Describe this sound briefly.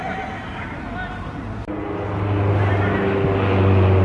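Indistinct distant voices.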